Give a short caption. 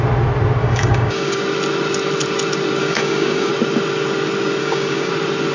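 Hands working a hot glue gun and fitting a metal faceplate to a wood-and-resin blank: scattered clicks and taps, with bouts of rubbing and squishing.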